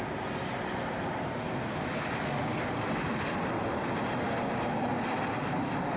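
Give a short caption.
Boeing 737-700 jet airliner with CFM56-7B turbofan engines on final approach and landing: a continuous jet rumble and whine with slowly sweeping tones, loudest as it passes overhead, easing.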